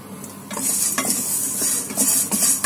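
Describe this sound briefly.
Spatula scraping and stirring coriander seeds and black peppercorns around a dry stainless steel pan, the seeds rattling and hissing against the metal as they roast without oil.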